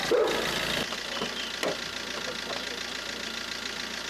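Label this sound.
dog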